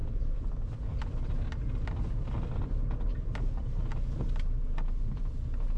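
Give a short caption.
Wind buffeting the microphone in a loud, steady low rumble, with scattered sharp clicks through it.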